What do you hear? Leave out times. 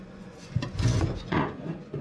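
Snap-ring pliers and a steel snap ring clicking and clanking against the metal shaft and frame of a rotary rock tumbler as the ring is fitted.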